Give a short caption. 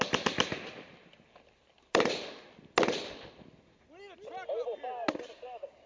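Close-range gunfire from soldiers' rifles in a firefight.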